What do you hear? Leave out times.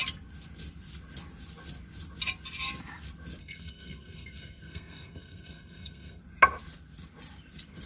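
Hands working fresh butter out of buttermilk in a clay pot and pressing it into a clay bowl: faint wet rubbing and light taps against the earthenware.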